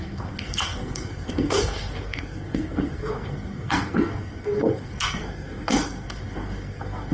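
Wet eating sounds from fufu eaten by hand with garden egg soup: short lip smacks and finger clicks at the mouth while chewing, a sharp smack every second or so.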